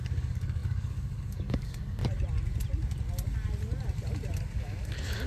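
A small engine running steadily at idle, a low pulsing rumble, with faint voices in the background.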